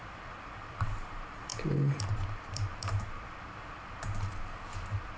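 Computer mouse and keyboard clicks: about ten sharp, separate clicks at an uneven pace.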